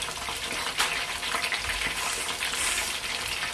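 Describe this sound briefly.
Batter-coated squid deep-frying in hot oil in a saucepan: a steady sizzle and bubbling with scattered pops and crackles.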